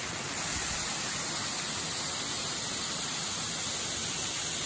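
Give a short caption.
Waterfall cascading down steep rock slabs: a steady rush of falling water.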